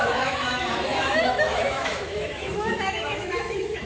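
Several people talking at once: overlapping classroom chatter that echoes slightly in the room.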